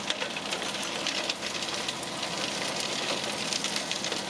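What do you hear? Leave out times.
Eschlböck Biber 84 truck-mounted wood chipper running under load, chipping brush fed in by its crane.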